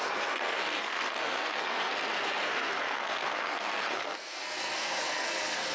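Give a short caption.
1980 Yamaha XT500's single-cylinder four-stroke engine running under way, heard from on the bike.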